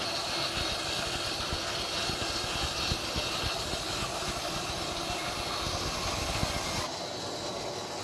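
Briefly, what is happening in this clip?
Sawmill band saw running with a steady high whine.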